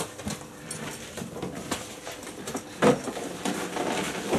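Handling noise from a leather motorcycle bag being lifted and set down onto a rack: soft rustles and a few light knocks, the loudest about three seconds in and just before the end.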